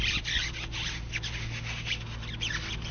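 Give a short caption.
Scrubbing a foam-soaped car tyre and alloy wheel by hand, wet irregular rubbing strokes with short squeaks.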